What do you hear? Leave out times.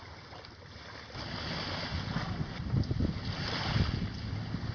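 Wind buffeting the microphone over small waves lapping at a sandy shoreline.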